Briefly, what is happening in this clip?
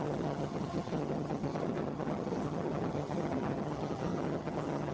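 Loco-hauled passenger train with Class 67 diesel locomotive 67018 running at speed, heard from an open window beside the locomotive: a steady roar of wheels on the rails, with wind buffeting the microphone.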